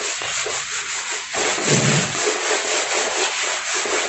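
Whiteboard duster wiping marker ink off a whiteboard, a faint rubbing with quick repeated strokes.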